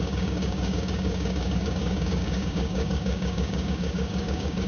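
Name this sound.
car engine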